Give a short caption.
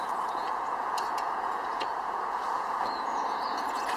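Wood fire burning in a small steel stick stove.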